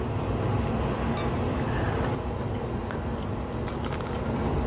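Steady low background hum of a restaurant dining room, with a few faint clicks and rustles as a taco is lifted from a paper-lined plate.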